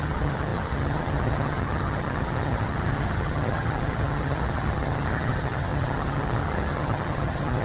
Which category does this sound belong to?
Soundscapes > Nature